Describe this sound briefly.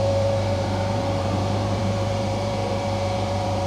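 Motors and axis drives of a five-axis CNC stone bridge saw running as its head moves into position: whines that rise and fall.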